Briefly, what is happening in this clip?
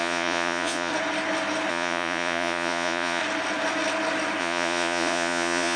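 Small bench metal lathe running under power feed while a carbide insert takes a fine-feed turning cut on steel: a steady mechanical whine from the headstock and feed gearing, with an even hum that does not change.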